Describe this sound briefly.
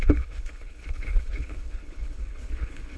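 Mountain bike being ridden down a dirt singletrack, picked up by a bike-ridden GoPro 3: a steady low rumble of tyres on dirt and wind against the camera, with the bike rattling.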